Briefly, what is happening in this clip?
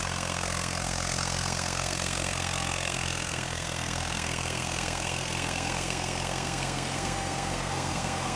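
Ghazi tractor's diesel engine running steadily under load, driving a wheat thresher through its PTO, with the thresher's drum and belts turning.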